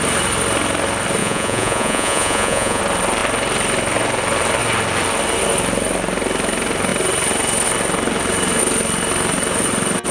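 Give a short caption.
Westland Lynx AH9A military helicopter hovering low and moving slowly past at close range: the twin turboshaft engines give a steady high-pitched whine over the loud, dense noise of the main and tail rotors.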